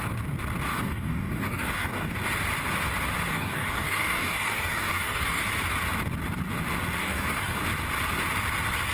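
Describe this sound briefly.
Steady loud rush of freefall wind blasting over a helmet-mounted camera's microphone during a skydive.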